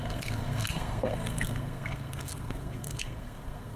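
Close-miked mouth noises of someone chewing a mouthful of puri and sabji: scattered short wet clicks and smacks, over a low steady hum.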